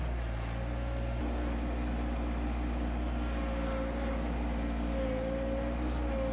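Yanmar compact tractor's diesel engine running steadily under work, heard close up from about one and a half seconds in. A higher whine swells and fades a few times in the second half as the front-loader hydraulics are worked.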